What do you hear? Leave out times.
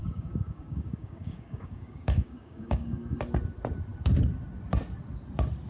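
A football bouncing on concrete paving slabs: about ten sharp, irregularly spaced knocks.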